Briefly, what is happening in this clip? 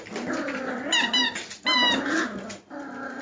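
Cirneco dell'Etna puppies play-fighting.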